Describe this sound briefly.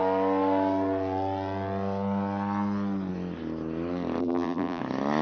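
The engine and propeller of a Pilot RC Laser radio-controlled aerobatic plane in flight. The drone is steady and strong, and its pitch swoops up and down again and again as the plane manoeuvres and passes.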